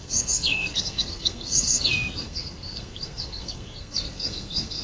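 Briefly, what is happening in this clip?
Small songbirds singing and calling: many short, repeated chirps and quick sweeping high notes, sometimes overlapping, over a faint outdoor background.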